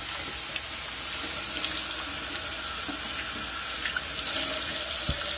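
Kitchen faucet running, its stream of warm water splashing over a silicone popsicle mold and into a stainless steel sink, with a single brief knock near the end.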